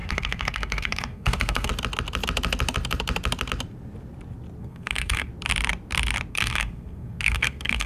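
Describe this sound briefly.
Typing on a Melgeek Modern 97 gasket-mount mechanical keyboard with Kailh Sonic 53 switches: a fast, steady run of high-pitched, poppy keystrokes.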